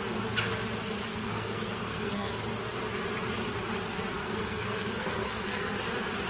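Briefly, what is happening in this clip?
Honey bees buzzing at the entrance of a hive: a steady hum of many wings, its pitch wavering as single bees fly in and out close by.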